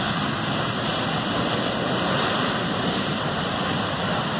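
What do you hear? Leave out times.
Twin-engine jet airliner's engines running up into reverse thrust on a wet runway after touchdown, a loud rushing noise with the hiss of runway water being blown out the sides of the engines.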